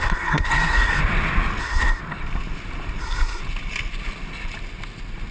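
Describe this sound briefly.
Mountain bike riding a trail covered in dry leaves.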